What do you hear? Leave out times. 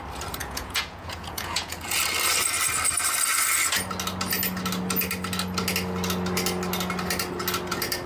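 Hand come-along being ratcheted, its pawl clicking in quick runs as it winches a boat hull up onto a trailer.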